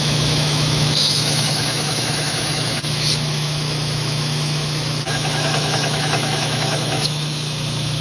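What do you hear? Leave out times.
Belt grinder running steadily with a constant motor hum, its abrasive belt sanding a wooden knife handle and grinding the steel of a machete blade.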